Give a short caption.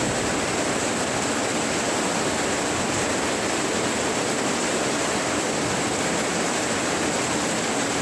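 Heavy rain falling steadily: an even, unbroken hiss with no thunder.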